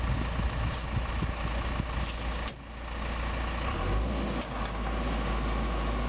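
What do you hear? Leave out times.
A 2001 John Deere 410G backhoe loader's four-cylinder turbocharged diesel engine running steadily as the machine works.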